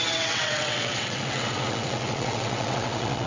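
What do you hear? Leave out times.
Electric RC model Corsair in flight.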